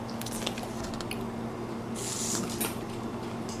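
Dog licking and smacking at whipped cream, a run of soft, wet clicks over a steady low hum.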